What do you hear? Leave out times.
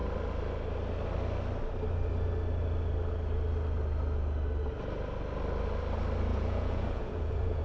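Motorcycle being ridden along a gravel road.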